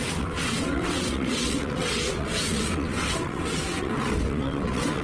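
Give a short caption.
Paintbrush stroking wood stain onto a wooden window frame.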